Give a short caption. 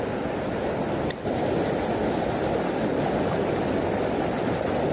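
Shallow rocky river rushing over boulders through a small riffle: a steady rush of running water.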